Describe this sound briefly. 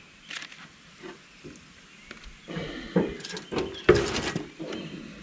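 Irregular metal knocks and scrapes as a heavy radiator for a Cat 955H crawler loader is worked down onto its steel mounting cradle, with the grunts of a man straining under the weight.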